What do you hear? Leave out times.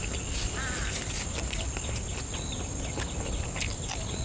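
Close-up chewing and wet mouth clicks from someone eating grilled sausages, over a steady high whine and a few bird chirps.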